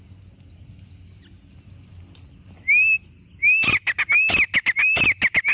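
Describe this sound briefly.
Grey francolin calling.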